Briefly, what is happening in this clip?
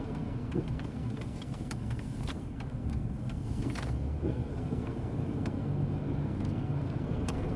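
Car cabin noise while driving: a steady low engine hum that steps in pitch a few times, over tyre noise on wet pavement.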